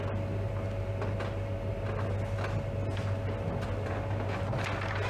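Courtroom room tone through the microphone feed: a steady low hum and a faint steady higher tone, with a few soft, scattered clicks.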